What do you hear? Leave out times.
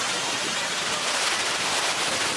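Waterfall rushing.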